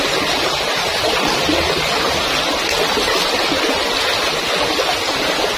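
Shallow stream running over rocks, a steady rush of water, with a couple of faint clicks about two and a half seconds in and near the end.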